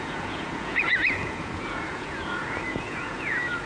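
A bird calling: a quick burst of three loud, squeaky notes about a second in, then a few fainter chirps and slurred notes, over a steady film-soundtrack hiss.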